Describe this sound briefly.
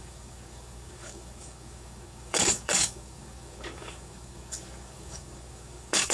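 A plastic scoop knocks against a plastic measuring cup and a flour canister as flour is scooped out and measured.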